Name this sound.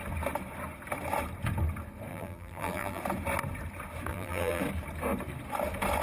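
sailboat hull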